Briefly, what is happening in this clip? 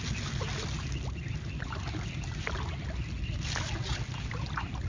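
Light splashing and dripping of water in a shallow pond as a hand and a plastic bag move through it, in scattered small clicks and splashes over a steady low rumble.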